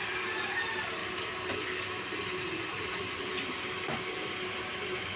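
Steady background rumble while ceramic and plastic plant pots are handled, with one sharp knock of a pot being set down about two-thirds of the way through.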